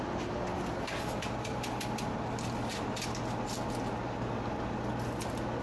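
Steady low hum with a scattered run of light, irregular clicks and taps, mostly in the first half and again briefly near the end.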